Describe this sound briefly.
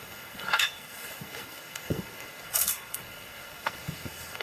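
Metal clicks and clacks of a homemade 20mm big-bore airgun's action being handled as a lead bullet is loaded into the breech.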